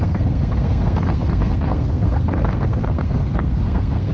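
A Thames Clipper river boat under way: a steady low engine rumble, with wind buffeting the microphone and rushing water, and frequent short crackles through it.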